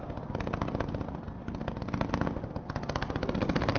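Fireworks finale: volleys of fan-shaped bursts fired low over the water, a rapid, continuous run of sharp bangs and crackling.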